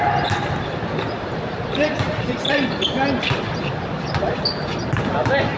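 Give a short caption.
A basketball bouncing on a hard outdoor court, irregular thuds through a pickup game, mixed with players' shouts.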